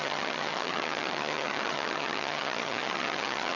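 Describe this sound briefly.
Yuba River rapids rushing over granite boulders.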